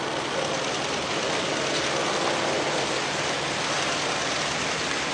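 Steady outdoor background noise, with a few faint clicks about two, three and five seconds in.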